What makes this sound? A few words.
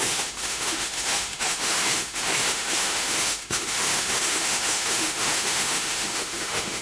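plastic bag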